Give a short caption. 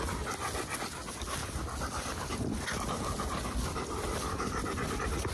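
German Shepherd dogs panting steadily and rapidly close by, with about six short sharp knocks scattered through.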